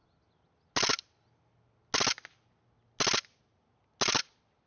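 KWA M93R gas blowback airsoft pistol firing in burst mode: four short bursts of rapid, sharp shots, about a second apart.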